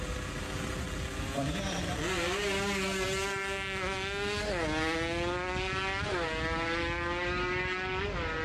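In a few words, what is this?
motorcycle engine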